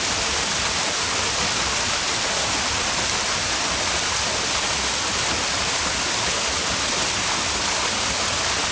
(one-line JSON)
{"title": "Selce, Slovenija - Small waterfall from Britna stream", "date": "2020-01-19 11:39:00", "description": "Small waterfall from Britna stream on path to Gregocicev waterfall. Recorded with Zoom H5 and LOM Uši Pro.", "latitude": "46.22", "longitude": "13.66", "altitude": "262", "timezone": "Europe/Ljubljana"}